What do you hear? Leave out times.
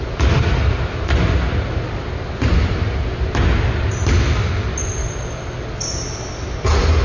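Basketball bouncing on a hardwood gym floor: about a dozen thuds at uneven intervals, each echoing through the large hall. Now and then there are short high squeaks.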